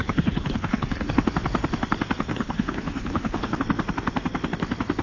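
Helicopter on the ground with its rotor turning, the blades beating in a fast, steady, regular chop that eases slightly near the end.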